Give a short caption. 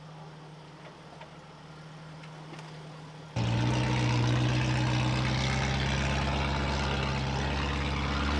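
4WD engines working hard up a steep rutted track, with revs rising and falling: a Land Rover Discovery's 3.9-litre V8 among them.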